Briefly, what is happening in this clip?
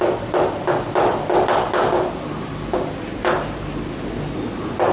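Chalk writing on a chalkboard: a run of short, sharp taps and scrapes as letters are stroked out.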